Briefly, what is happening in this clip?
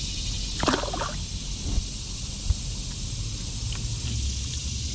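A steady, high-pitched hiss of insects droning, with a couple of faint clicks.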